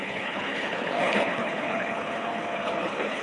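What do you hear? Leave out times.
Small moped engines running on a muddy offroad track, one bike struggling through a deep puddle.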